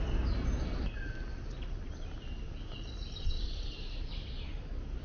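Woodland birds chirping and trilling faintly over a steady low rumble, with one soft low bump about three seconds in.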